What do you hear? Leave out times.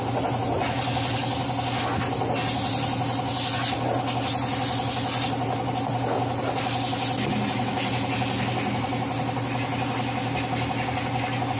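A steady machine hum, with a few light knocks.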